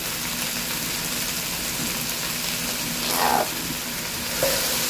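Sliced bell peppers, onion and carrot sizzling steadily as they sauté in oil in an aluminium pot. A little after four and a half seconds in, a spoon starts stirring them and the sizzling gets louder.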